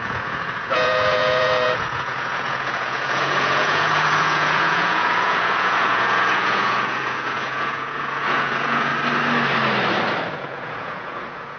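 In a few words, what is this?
bus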